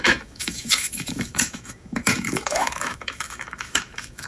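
A metal spoon scraping and tapping inside a plastic tub as thick soup is scooped out, with irregular sharp clicks and crinkling of the thin plastic container.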